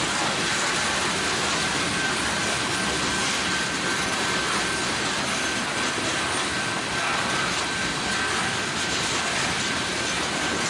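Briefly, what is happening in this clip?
Covered hopper cars of a freight train rolling steadily past, their steel wheels running loud and continuous on the rails, with a thin steady high-pitched tone over the rolling noise.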